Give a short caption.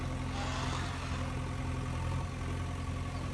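An engine idling steadily.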